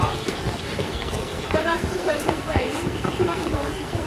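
Hoofbeats of a horse cantering on a soft arena surface, mixed with indistinct chatter from onlookers.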